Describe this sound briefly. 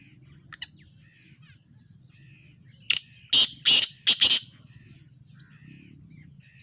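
Caged male black francolin calling.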